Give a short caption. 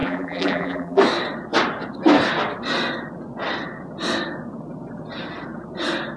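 A man panting hard after a set of burpees.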